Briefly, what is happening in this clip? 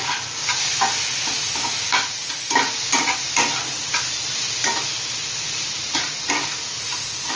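A flat spatula scraping and tossing soaked kurdai strands with fried onion in a kadhai, with short scrapes over a steady frying sizzle.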